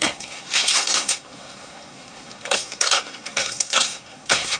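A large, sturdy gingerbread house being broken apart by hand: dry cracks, snaps and crunches of gingerbread and its candy decorations, coming in several short clusters. The sound cuts out completely for a moment near the end.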